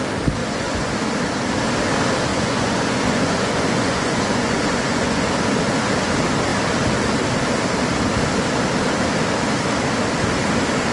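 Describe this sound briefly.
Floodwater rushing steadily over a low causeway, a continuous churning water noise.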